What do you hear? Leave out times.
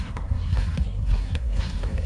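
Footsteps on dry straw and grass, with irregular small crunches and rustles over a steady low rumble.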